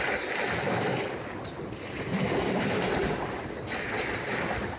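Small sea waves washing against a rocky shore, a soft rush that swells twice.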